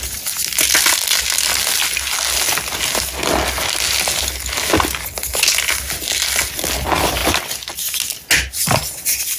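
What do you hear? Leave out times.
Blocks of gym chalk being crushed and crumbled between the fingers: a continuous run of irregular, crunchy crackles and sharp snaps as chunks break apart into powder.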